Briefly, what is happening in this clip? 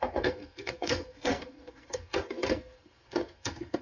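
Dried chili peppers rustling and rattling as they are tipped into a plastic food-processor bowl. Sharp plastic knocks follow as the bowl and tray are handled.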